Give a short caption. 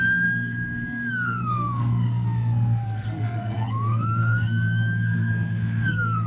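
Coast guard patrol boat's siren wailing in a slow repeating cycle: each wail rises quickly, holds.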